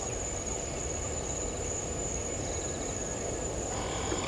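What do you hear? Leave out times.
Bush ambience with a steady low rumble and a thin, steady high whine.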